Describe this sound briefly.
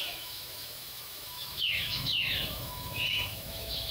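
Birds chirping faintly.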